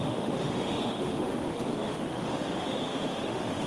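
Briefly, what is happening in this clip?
Steady outdoor rushing noise in the forest.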